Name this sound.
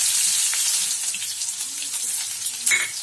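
frying onions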